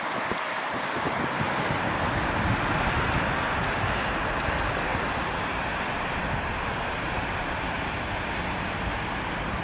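Steady traffic noise from a busy multi-lane city street: a continuous wash of cars, buses and trams with no single vehicle standing out.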